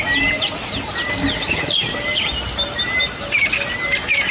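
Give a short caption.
Many small birds chirping and twittering together.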